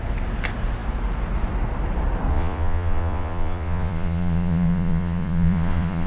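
Low, steady road-traffic rumble; about halfway through, a passing vehicle's engine hum comes in and rises slightly in pitch before dropping away near the end.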